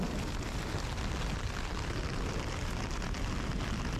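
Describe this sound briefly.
Strong wind blowing steadily, with a heavy low rumble of the wind buffeting the microphone.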